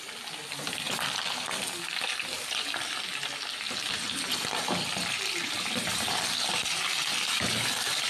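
Sliced red onions and goat meat sizzling as they fry in a metal pan on a gas stove, the sizzle growing louder about a second in. They are being stirred, with sharp clicks and scrapes of the utensil against the pan.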